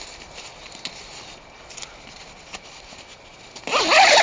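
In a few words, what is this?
zipper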